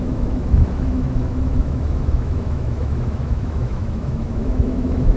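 Wind rumbling on the microphone with a faint, steady motor hum underneath. Shortly before the end, sharp clicks and rustling of gear being handled begin.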